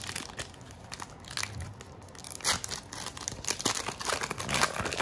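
Foil booster-pack wrapper crinkling and rustling as it is handled, in irregular crackly bursts that grow busier in the second half.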